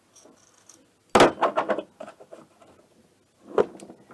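Workshop handling noise from a dismantled moped engine: a sharp knock about a second in, then a brief clatter of metal parts, with a second knock near the end.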